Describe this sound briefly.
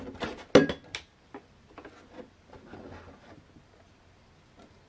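Painted polycarbonate RC truck body being handled and turned over in the hands: plastic rustling with a few light knocks and clicks.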